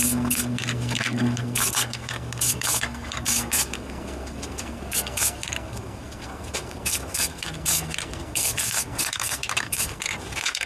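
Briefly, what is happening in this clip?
Aerosol spray paint can sprayed in many short, quick bursts of hiss, dabbing white paint along the edge of a torn-paper mask to build up clouds.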